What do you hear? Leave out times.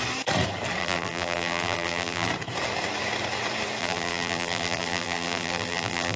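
Personal bullet-style blender crushing ice into a smoothie.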